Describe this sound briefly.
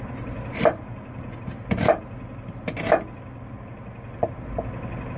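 Kitchen knife cutting a red onion on a cutting board.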